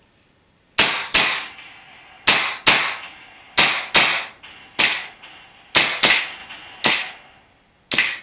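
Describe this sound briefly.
Two start beeps.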